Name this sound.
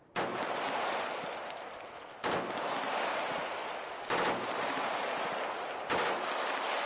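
rifle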